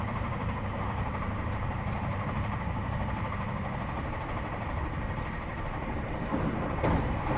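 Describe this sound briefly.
Interior running noise of a JR Hokkaido 721 series 4000-subseries electric train (Toshiba GTO inverter) at speed between stations: a steady rumble of wheels on rail.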